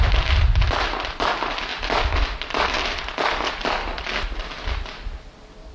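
Aerial fireworks bursting: a string of about eight sharp bangs, roughly one every two-thirds of a second, with crackle between them, stopping about four and a half seconds in.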